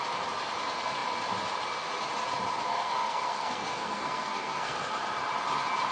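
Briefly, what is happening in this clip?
H0 model train running on the layout: a steady motor hum with wheel noise on the track.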